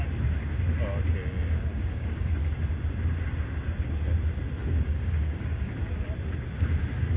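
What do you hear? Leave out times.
Passenger train running, heard from inside the carriage as a steady low rumble through a phone's microphone.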